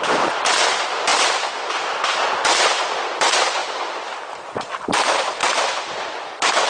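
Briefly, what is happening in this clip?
Sig Sauer 516 gas-piston rifle fired in five quick pairs of shots (double taps).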